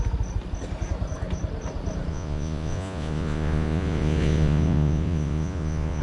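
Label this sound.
engine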